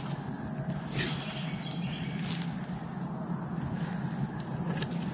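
Evening insect chorus: a steady, high-pitched drone, with a couple of faint knocks.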